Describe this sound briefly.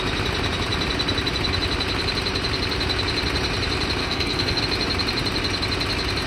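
Zhengyang CTQ-D100YA2 crawler drill rig drilling a blast hole in rock: the air-driven down-the-hole hammer's rapid, steady hammering, with a constant high whine over it.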